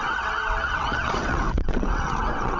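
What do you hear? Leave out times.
Police car sirens yelping in a rapid rising-and-falling warble, with more than one siren sounding together.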